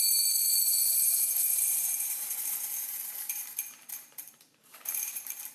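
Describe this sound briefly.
Small hard candies pouring from a bag into a glass jar.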